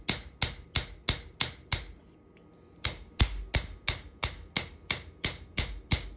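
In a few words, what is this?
hammer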